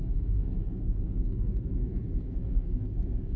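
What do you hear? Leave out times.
Steady low rumble of engine and road noise inside a car's cabin as it is driven along.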